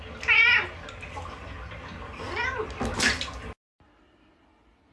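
A cat meowing three times, the calls wavering in pitch; the sound cuts off abruptly about two-thirds of the way through.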